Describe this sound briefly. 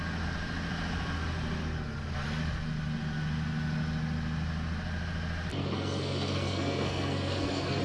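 Diesel engine of a CAT 615C elevator scraper running under load, heard from inside the cab, its pitch sagging and recovering a few times.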